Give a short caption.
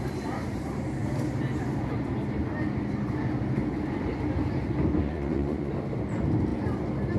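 MTR M-Train electric multiple unit running at speed, heard from inside the passenger car: a steady rumble of wheels on rail with a continuous low hum.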